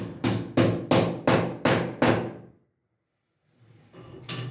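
Hammer blows on a wooden cupboard frame: seven quick strikes at about three a second, then after a short break a single knock near the end.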